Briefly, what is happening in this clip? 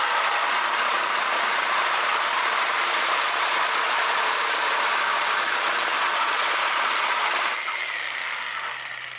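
A DeWalt reciprocating saw runs steadily as it cuts through an aluminum bike frame tube.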